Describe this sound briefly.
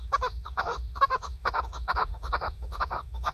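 Chukar partridges calling.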